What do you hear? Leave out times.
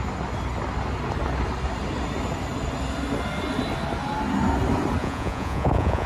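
Alstom Citadis tram running past at a platform.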